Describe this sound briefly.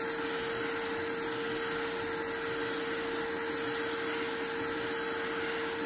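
A few light clicks and taps.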